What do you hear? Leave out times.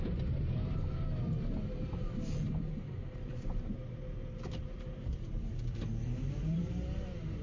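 Volvo L60H wheel loader's diesel engine working under load as it pushes snow with its front plow. The engine pitch rises and falls repeatedly, with occasional clunks, heard from inside the cab.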